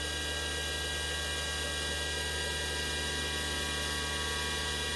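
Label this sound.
milling machine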